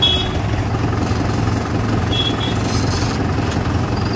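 Mahindra Bhoomiputra tractor's diesel engine running steadily just after being started, with two short high beeps, one near the start and one about halfway through.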